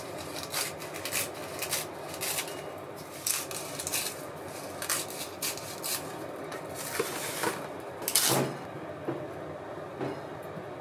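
Kitchen scissors snipping sheets of nori and a plastic rice paddle working rice on plastic wrap: a run of short, crisp clicks and knocks over a steady background hiss, with one louder knock a little before eight and a half seconds in and fewer sounds after it.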